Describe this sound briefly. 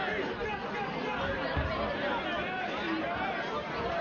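Boxing crowd shouting and chattering, many voices overlapping.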